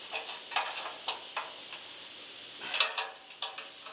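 A screwdriver and fingers scraping and clicking against a small metal clip on a sheet-steel welder panel while prying it up past its tabs: a handful of light metallic clicks and scrapes, the loudest about three seconds in.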